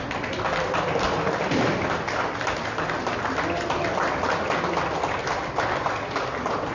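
A small group of people clapping steadily.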